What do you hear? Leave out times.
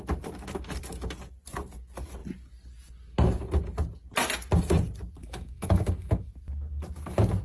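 Packaged snacks (small cardboard boxes, drink cartons and pouches) being set one by one into plastic refrigerator drawers and bins.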